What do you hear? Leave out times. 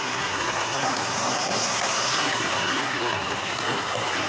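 OO gauge model trains running on layout track: the repaired Hornby Class 3F 'Jinty' tank engine, fitted with a replacement motor, and its coaches roll along steadily, with a faint motor whine that comes and goes and light clicks from the rails.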